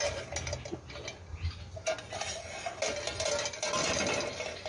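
Aluminium mess tins knocking and sliding on a steel grill grate: a few sharp metallic clinks with a short ring, about two and three seconds in, then a scrape near four seconds.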